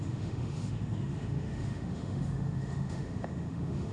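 A steady low mechanical rumble, like engine noise, with a quick run of short high falling chirps in the first second and a half.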